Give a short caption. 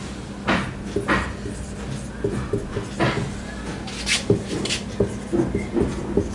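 Marker pen writing on a whiteboard in a string of short strokes, over a steady low hum.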